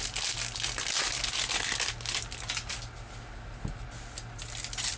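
Foil trading-card pack wrappers crinkling and crackling as the packs are handled and torn open. The crackling is dense at first, thins out in the middle and picks up again near the end.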